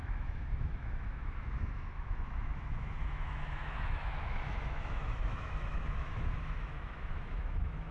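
Twin jet engines of a Boeing 777-200ER airliner on final approach to land. The engine noise swells to its loudest about halfway through, then eases, over a constant low rumble of wind on the microphone.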